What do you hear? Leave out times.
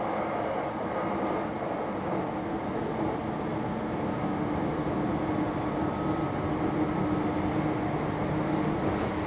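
JR Kyushu 813 series electric train running at speed, heard from just behind the driver's cab: a steady rumble of wheels on rail and motor noise with a held tone.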